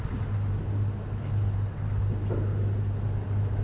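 Steady low machine hum aboard a small fishing boat, with an even wash of wind and water noise over it.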